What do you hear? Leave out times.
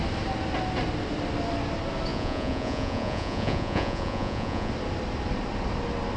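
Nose Electric Railway 1700 series electric train running, heard from inside the front car: steady wheel and running noise with a few clacks over rail joints, and a thin motor whine that falls slowly in pitch.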